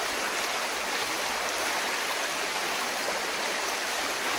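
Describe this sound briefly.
Shallow river babbling, a steady rushing wash of flowing water.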